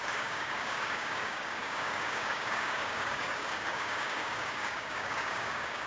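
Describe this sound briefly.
Steady rain, an even hiss.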